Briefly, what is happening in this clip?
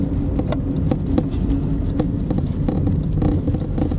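Car driving on packed snow, heard from inside the cabin: a steady engine and tyre rumble with scattered knocks and crackles.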